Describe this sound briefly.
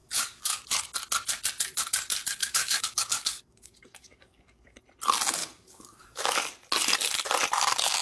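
Takis rolled tortilla chips being bitten and chewed.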